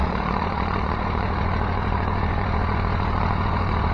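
A 12-valve Cummins diesel engine idling steadily, a low even drone that comes in abruptly.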